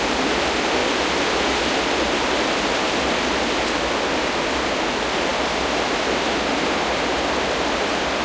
wind forest through trees around mic in waves cool movement
recorded with Sony PCM-D50, Tascam DAP1 DAT with AT835 stereo mic, or Zoom H2
around, cool, forest, mic, movement, through, trees, waves, wind